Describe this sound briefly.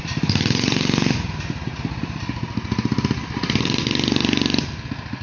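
Heathkit Hilltopper mini bike's small single-cylinder engine running as it is ridden, throttled up in three bursts and dropping back between them.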